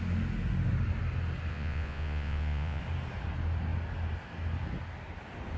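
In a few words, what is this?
road traffic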